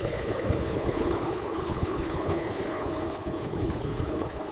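Steady low outdoor rumble with a faint steady hum above it, no distinct single event.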